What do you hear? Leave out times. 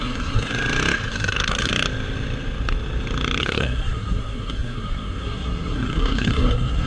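Motorcycle riding on the road.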